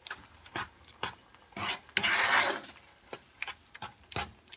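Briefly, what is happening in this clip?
Ghee sizzles faintly as it is poured over sugared semolina in a kadai.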